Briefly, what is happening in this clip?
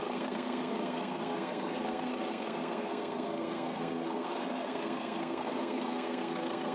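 Helicopter running on the ground with its rotor turning: a loud, steady drone of turbine engine and rotor, with several steady tones underneath.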